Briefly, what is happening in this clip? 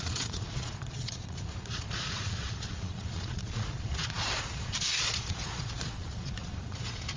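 Paper towels and tinder being handled at a small, newly lit campfire: irregular rustling and tearing in short bursts.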